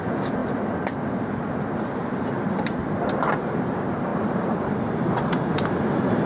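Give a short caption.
Electric passenger trains passing on a multi-track main line.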